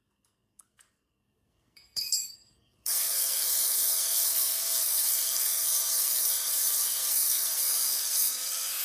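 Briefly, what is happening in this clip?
A sharp click.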